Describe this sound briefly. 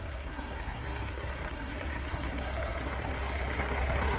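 Yanmar 4TNV98 turbocharged four-cylinder diesel engine running at a steady speed on a test run, even and smooth, growing gradually louder. It is a used engine that its seller calls as quiet as a car, with no blow-by.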